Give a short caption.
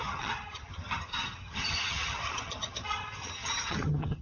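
Metal clinks and knocks of hand tools and parts being handled at a car's front suspension in a repair shop.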